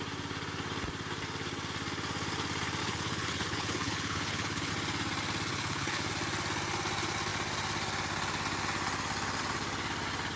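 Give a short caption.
Single-cylinder diesel engine of a two-wheel walking tractor (power tiller) running steadily under load while ploughing a flooded paddy field.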